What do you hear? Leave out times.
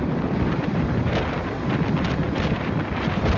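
Typhoon-force wind blowing in heavy gusts and buffeting the microphone, with driving rain.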